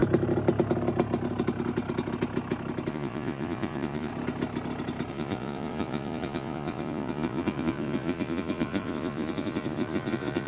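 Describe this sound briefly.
1982 Suzuki RM125's single-cylinder two-stroke engine idling on its test fire after restoration, with a fast, steady exhaust beat.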